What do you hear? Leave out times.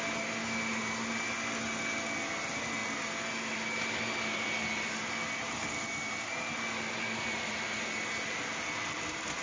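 Shark upright vacuum cleaner running over carpet: a steady rushing hiss of suction with a high-pitched motor whine that wavers slightly in pitch.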